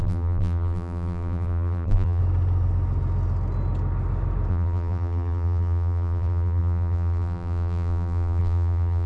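A fishing boat's machinery running with a steady low drone and a faint constant whine.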